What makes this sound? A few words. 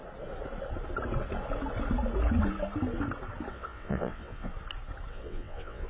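splash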